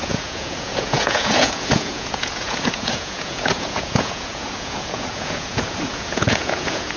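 Footsteps on dry, stony desert ground and dry grass, faint and uneven at about two steps a second.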